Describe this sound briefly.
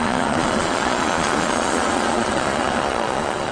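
A TTC CLRV streetcar passing close by on street track.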